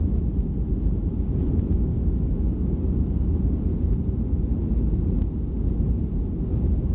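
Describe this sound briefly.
Cabin noise of a Boeing 737-500 climbing out after takeoff, heard from a seat over the wing: the steady low roar of its CFM56-3 engines and the rush of air.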